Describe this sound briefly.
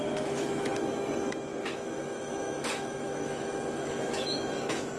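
Alstom Citadis tram running on its line, heard from inside the driver's cab: a steady electric drive whine over wheel-and-rail rumble.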